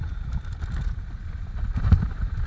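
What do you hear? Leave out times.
Mountain bike rolling fast down a rough dirt trail, heard from a handlebar-mounted camera: wind buffeting the microphone, with the clatter and rattle of the bike and tyres over the ground.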